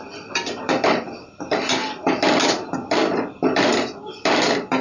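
A utensil scraping and stirring chilli and turmeric powder in hot oil in an aluminium kadai. It goes in even strokes about every two-thirds of a second, louder from about two seconds in.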